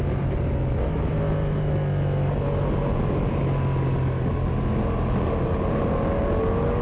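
Ducati Panigale V4 Pikes Peak's V4 engine running under way on a winding road, its revs gently rising and falling. The exhaust sound is echoing off the canyon walls.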